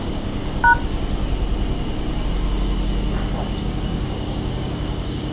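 Phone dialer keypad touch tones: a short dual-tone beep right at the start and a second one about a second in as the # key completes the USSD code *566#. After that only a steady low hum remains.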